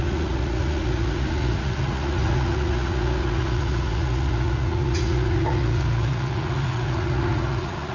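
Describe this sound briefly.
Diesel engine of a long-reach excavator on a floating pontoon running steadily.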